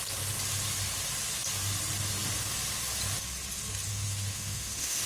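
Hot oil sizzling steadily in an aluminium pot of golden-brown fried onion slices, with a low hum underneath.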